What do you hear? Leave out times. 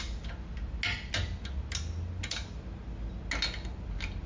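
Click-type torque wrench ratcheting and clicking as front brake bolts on a 2008 Toyota FJ Cruiser are torqued to factory spec: sharp metallic clicks in irregular bursts, the wrench's click marking that a bolt has reached torque.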